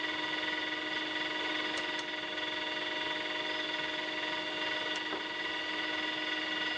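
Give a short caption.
Electric motor driving a motorcycle permanent-magnet generator on a test bench, running steadily with a whine of several pitches.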